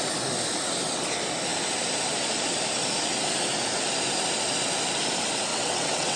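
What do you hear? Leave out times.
Vacuum cleaner running, its suction driving a Lego turbine engine: loud, steady rushing with a whine.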